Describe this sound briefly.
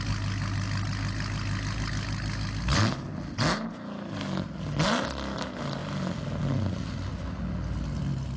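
A straight-piped Dodge Charger Scat Pack's 6.4-litre HEMI V8, with no catalytic converters, resonators or mid mufflers, running loud and steady.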